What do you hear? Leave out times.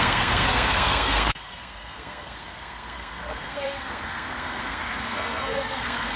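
Street traffic and vehicle engines running on a wet road, with background voices. The sound changes abruptly several times.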